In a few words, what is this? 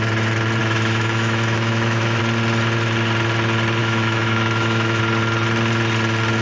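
engine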